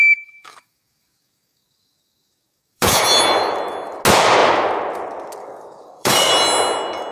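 Shot timer beeps once, then about three seconds later four handgun shots in two pairs, the shots in each pair about a second and a half apart. Some shots are followed by the ringing of steel targets being hit.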